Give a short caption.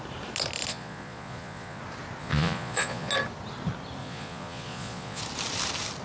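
Ferro rod scraped with a steel striker over tinder: a run of about eight short metallic scrapes and clinks, some ringing briefly.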